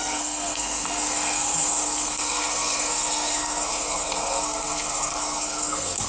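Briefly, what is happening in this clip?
Flour-coated chicken pieces deep-frying in hot oil in a stainless steel pot.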